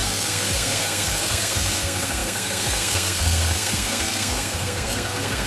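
A fine, high-pressure jet of water from a hose nozzle spraying steadily onto freshly cast gold jewellery held in the hand, washing it clean after casting: a steady hiss.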